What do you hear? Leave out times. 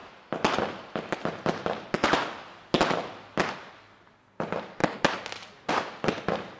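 Aerial fireworks bursting in quick succession.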